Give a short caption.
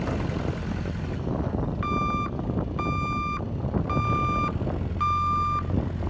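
JCB 1550B backhoe loader's diesel engine running while the machine manoeuvres.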